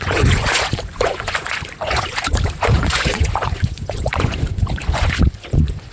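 Irregular water splashing from steps wading through shallow seawater, with sharp thuds and fabric rubbing against the handheld phone's microphone.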